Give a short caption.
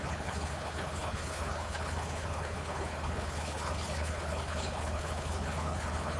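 Crawler bulldozer's diesel engine running steadily under load as the blade pushes a pile of earth.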